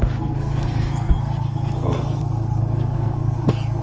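Boat motor running with a steady low hum, with a few light knocks, the sharpest about a second in.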